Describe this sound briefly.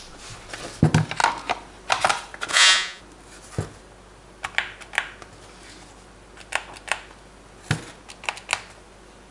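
Handling noise.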